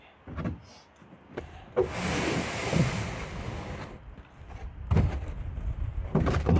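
A rough scraping rush starting with a click and lasting about two seconds, then a quick run of knocks and thumps as a wooden paddle and gear are handled in a canoe.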